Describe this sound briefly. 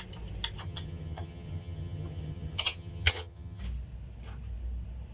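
Scattered sharp clicks and light knocks of a health scale's column parts being handled and fitted together by hand.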